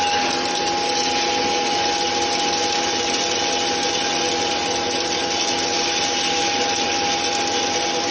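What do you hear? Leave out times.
A 3 HP suction-fed maize grinder machine running steadily, with a constant high whine over a machine rush while it draws dried maize kernels up through its intake pipe.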